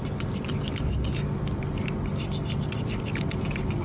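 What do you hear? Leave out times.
Cats crunching dry kibble.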